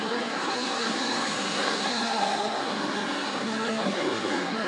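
Small electric drive motors of a radio-controlled Liebherr R 944 excavator model whining, the whine drifting in pitch as the machine tracks and slews. Under it runs a steady hum of exhibition-hall noise.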